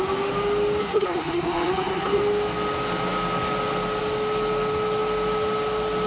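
Vacuum cleaner sucking leftover coffee grounds out of a grinder's outlet chute, its motor whining steadily. The pitch dips briefly about one and a half seconds in, and near the end it falls as the motor winds down.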